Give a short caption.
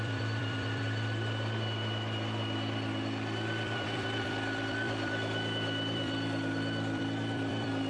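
Switzer-tuned Nissan GT-R's twin-turbo V6 idling steadily, a loud, even exhaust note at constant pitch.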